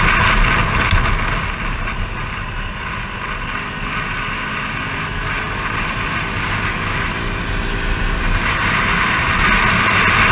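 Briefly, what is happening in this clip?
Scooter ride heard through a helmet-mounted camera: a steady rush of wind and engine noise.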